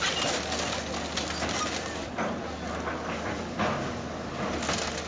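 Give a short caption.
XCMG crawler excavator demolishing houses: wood and sheet metal cracking, splintering and being crushed under the machine in many sharp knocks, with its engine running underneath.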